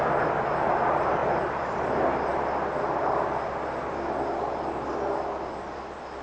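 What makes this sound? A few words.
engine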